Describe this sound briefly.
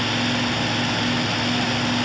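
Top fuel dragster's nitro-burning supercharged V8 being started.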